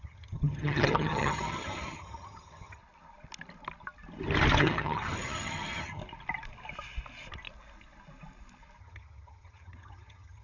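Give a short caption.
Scuba diver breathing through a regulator, heard underwater.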